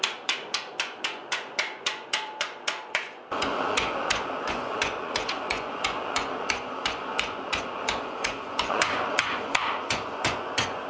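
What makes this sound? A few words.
hammer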